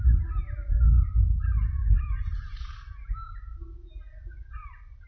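Several birds calling, with many short chirps and a harsh call about two and a half seconds in, over a low rumble of wind on the microphone that is strongest in the first half and then eases.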